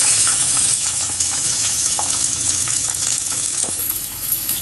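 Breadcrumb-coated chicken drumsticks deep-frying in hot oil in a kadai, sizzling steadily with many small crackles, easing slightly near the end as the pieces are done and being lifted out.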